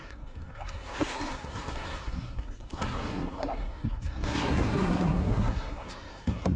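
Wind buffeting the microphone over water sloshing around a kayak, swelling and easing every second or two, with a few sharp knocks near the end.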